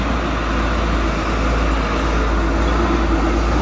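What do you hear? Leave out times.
Caterpillar 320D2 excavator's diesel engine running steadily, a continuous low rumble.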